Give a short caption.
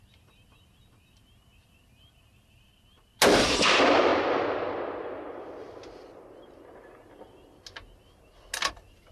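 A single .300 Winchester Magnum rifle shot, very loud.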